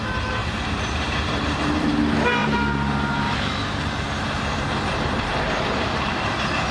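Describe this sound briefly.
Shantui SD16 crawler bulldozer's diesel engine running steadily under load as its blade pushes a pile of broken rock and dirt.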